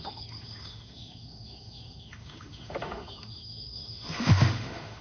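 Steady high-pitched insect buzz, with a soft knock about two and a half seconds in and a loud thump with a brief rush of noise about four seconds in, as the bamboo fish trap is handled on the wooden boat.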